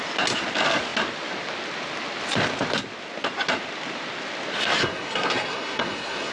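Knife chopping potato and kumara on a chopping board: irregular sharp knocks, some in quick pairs.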